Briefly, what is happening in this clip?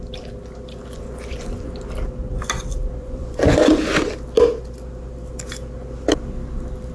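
Kitchen handling sounds over a faint steady hum.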